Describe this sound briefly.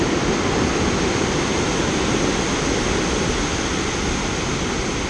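Rough ocean surf washing and breaking against lava rocks, a steady rushing wash mixed with wind buffeting the microphone.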